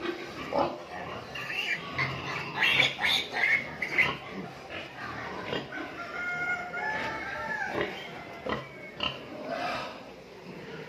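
A sow and her piglets calling: irregular short squeals and grunts, busiest in the first half.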